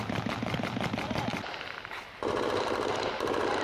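Automatic gunfire: a rapid string of shots for the first second and a half or so. After a short lull comes a louder, denser stretch of sound with voices mixed in.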